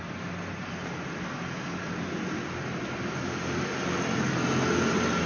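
Bull Power 565 tractor's turbocharged diesel engine running, getting louder from about three and a half seconds in as a high turbo whine comes up.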